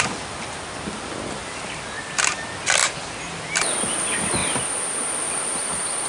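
Camera shutter clicks: one just after the start and two more close together around two and a half seconds in. About three and a half seconds in, a steady high-pitched insect drone starts and continues.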